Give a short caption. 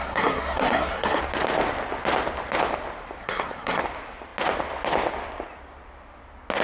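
Fireworks going off.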